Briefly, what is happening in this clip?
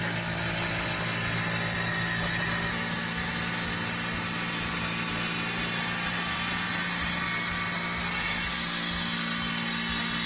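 Wet tile saw running steadily as a long strip of tile is fed through the blade, a constant motor hum with a hissing cut.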